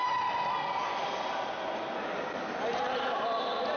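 Futsal match sounds on a hard indoor court: players shouting and calling to each other, with the ball being kicked and bouncing. A long held call rings out at the start.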